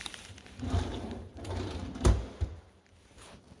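Wooden pull-out drawer in a kitchen base cabinet sliding along its track, then a sharp knock a little over two seconds in as it hits its stop, with a smaller click just after. The drawers are not soft-close.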